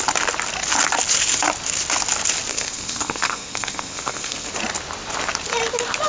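Gravel crunching irregularly under a puppy's paws and a person's shoes as they move about, with louder crunches here and there. A few brief high-pitched voice-like sounds at the very start and again near the end.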